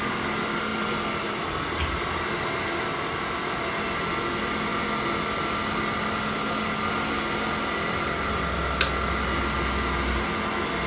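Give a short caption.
Old microwave-oven fan driven by a 0.5 hp three-phase electric motor on a frequency inverter, running steadily with a constant hum and rush of air. Its pitch shifts slightly as the PID controller varies the fan speed to hold the ball's height.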